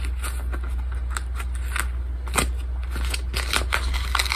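Taped paper wrapping being torn open and crinkled by hand, in scattered short crackles with a louder one near the end.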